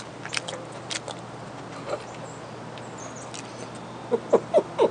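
Puppy moving and sniffing on concrete, with scattered sharp clicks, then a run of short, high, falling whimpers near the end.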